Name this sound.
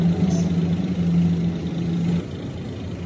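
motor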